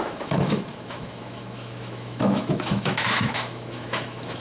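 A few scattered knocks and thumps with light rustling, the loudest thump about two seconds in: a capuchin monkey scrambling about and handling objects on a wooden table.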